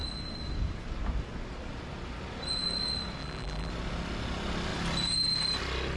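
Street traffic rumbling, with a short high beep repeating about every two and a half seconds and a hiss that swells up and fades about two-thirds of the way through.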